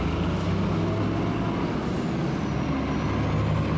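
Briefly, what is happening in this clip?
Heavy diesel tractor-trailer trucks and cars passing close by in street traffic, the truck engines running loud with their pitch shifting as they pull through.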